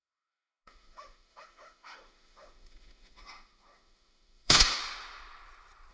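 Russian-European Laikas barking in short repeated calls at a moose held at bay, then a single loud hunting-gun shot about four and a half seconds in, with a trailing echo through the forest.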